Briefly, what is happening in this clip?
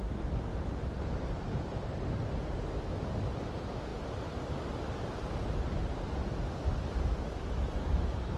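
Rough sea surf breaking and washing ashore in a steady rush, with gusty wind buffeting the microphone.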